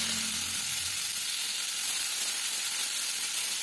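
Fresh leafy greens (pani saag) just tipped into a kadhai of hot oil and garlic, sizzling with a loud, steady hiss.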